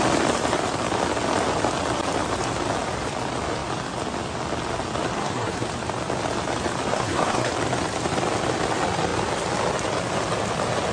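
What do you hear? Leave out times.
Heavy rain pouring onto a flooded street.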